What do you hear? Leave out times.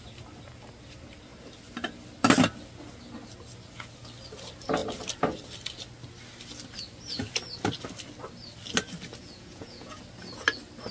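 A few sharp knocks and clacks.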